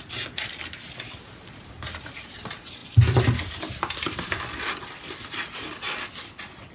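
Scissors snipping through paper, with the paper rustling as it is handled, and a thump about three seconds in.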